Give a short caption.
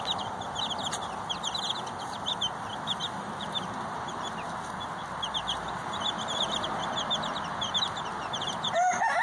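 Chicks peeping in a steady stream of quick high chirps, with the Cochin bantam mother hen clucking low now and then.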